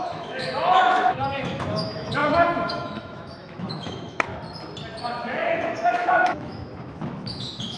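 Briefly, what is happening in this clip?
Live basketball game sounds in a gymnasium: the ball bouncing on the hardwood court, with short sharp knocks and players calling out indistinctly, all echoing in the large hall.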